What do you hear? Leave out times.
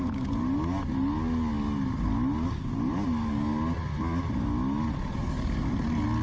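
Off-road vehicle engine running hard.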